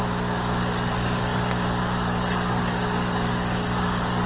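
Steady low electrical hum at mains frequency from the running bubble-cloner setup, with a couple of faint soft scratches of fingers in potting soil about one and a half seconds in.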